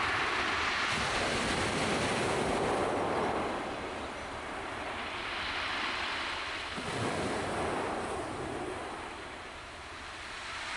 coastal waves at Etretat Normandy France
France